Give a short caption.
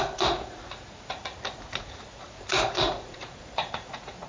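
A wrench tightening the five lug nuts of a wheel in a star pattern.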